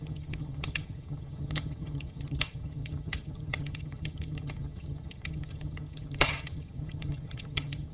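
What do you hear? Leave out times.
Wood logs burning in a fireplace, crackling steadily with many small snaps and four louder pops spread through, over a steady low rumble.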